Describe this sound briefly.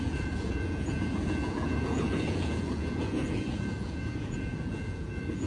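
Double-stack intermodal container cars rolling past: a steady rumble of steel wheels on the rails. A steady high ringing tone sits over the rumble throughout.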